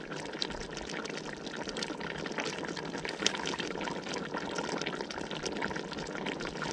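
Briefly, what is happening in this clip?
Crayfish in tomato sauce bubbling in a large uncovered stainless-steel pot, a steady simmer full of small pops. The heat has just been lowered and the pot left open so the sauce reduces.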